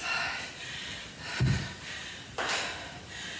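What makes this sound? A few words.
kettlebell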